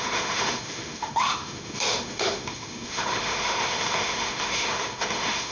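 Shaving brush being worked in a lathering bowl to build lather from shave soap, with three sharp clicks of the brush against the bowl about two seconds in, then quiet swishing.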